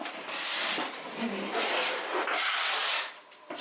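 Brush scraping Laticrete liquid waterproofing membrane onto backer-board walls in a few separate strokes.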